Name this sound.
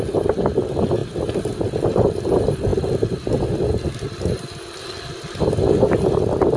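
wind noise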